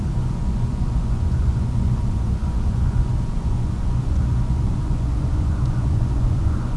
Luttons, UK - tawny owl calling ...
tawny owl calling ... xlr mics in a SASS on tripod to Zoom H5 ... bird calls then is quiet ... calls at 2:28 ... then regularly every minute ... ish ... contact call for the female ... or boundary call to show territory ..? no idea ...
Malton, UK, May 2020